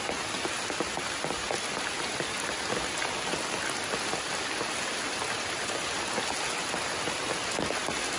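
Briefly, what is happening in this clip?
Heavy rain falling steadily, with many sharp drops landing close by.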